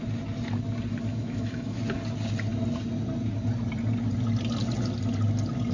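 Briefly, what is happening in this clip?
Kitchen tap running into a plastic blender jug while raw peanuts are swished and rinsed by hand in a stainless-steel sink.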